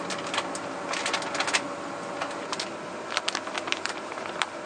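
Flour bag crinkling and rustling in gloved hands as flour is poured into a plastic mixing bowl: a run of quick, irregular crackles.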